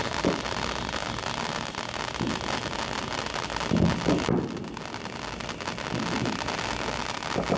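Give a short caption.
TNT Glow Saber handheld firework fountain burning with a steady hiss of spraying sparks and occasional sharp crackling pops.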